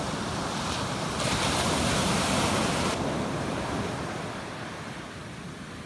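Small sea waves breaking and washing up a sandy beach, a louder hissing surge of surf about one to two and a half seconds in that then eases off, with a low rumble of wind on the microphone.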